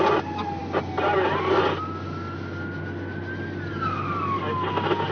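Fire engine siren in a slow wail, heard from inside the cab: its pitch climbs for a few seconds, then slides back down, over the steady drone of the truck's engine. The first two seconds are louder and rougher.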